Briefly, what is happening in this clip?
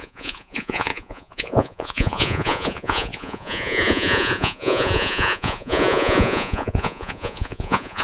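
Mouth sounds of people eating: irregular wet chewing, biting and smacking.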